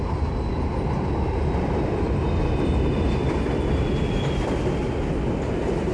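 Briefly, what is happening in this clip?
R143 subway train pulling into an elevated station.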